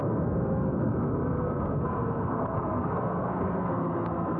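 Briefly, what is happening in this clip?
Sur-Ron electric dirt bike riding on a wet road: wind and tyre noise with a steady whine from the motor and tyres at cruising speed.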